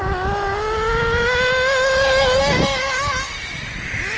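Small nitro RC car engine revving at high speed, its high-pitched whine climbing steadily for about three seconds, wavering, then dropping away. Low wind rumble on the microphone underneath.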